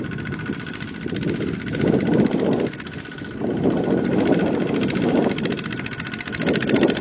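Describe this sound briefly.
Single-cylinder diesel engines of two-wheel walking tractors running under load while hauling rice trailers.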